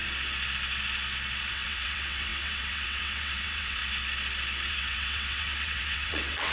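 Steady hiss with a low hum in the background. Near the end comes one sharp knock as the steel smooth rod is set down on the worktable.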